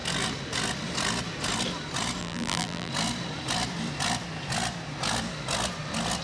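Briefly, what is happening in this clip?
Big International Harvester tractor's diesel engine working hard under load on a pull.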